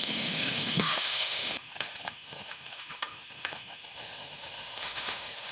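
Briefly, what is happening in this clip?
Night insects chirring steadily at a high pitch, with scattered handling clicks and knocks.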